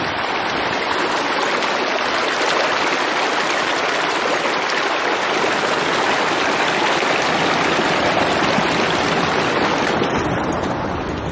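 Shallow rocky stream rushing over stones, a steady hiss of running water that fades near the end.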